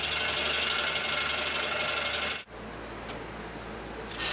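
Scroll saw cutting through a stack of boards, its sound sped up into a dense, rapid buzz that cuts off suddenly about two and a half seconds in. After that the saw runs at normal speed with a quieter steady hum, and there is one sharp clack near the end.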